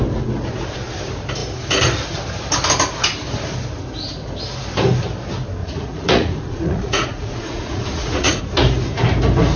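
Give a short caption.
Irregular handling noises: sharp clicks, light taps and short rasps as a roll of white tape is unrolled and worked along an aluminium frame.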